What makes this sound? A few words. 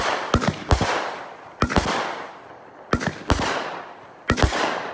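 firework cake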